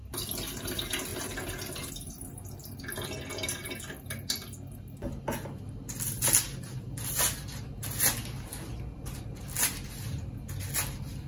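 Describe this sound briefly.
Kitchen knife cutting vegetables on a plastic cutting board.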